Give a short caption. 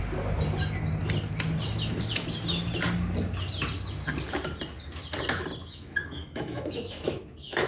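Scattered knocks and clicks of a steel C-clamp being set and screwed tight on a wooden sideboard frame, with wood pieces bumping together.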